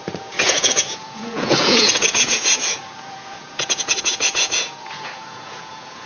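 Three short bursts of rapid scratching, the middle one the longest and loudest, with quiet in between.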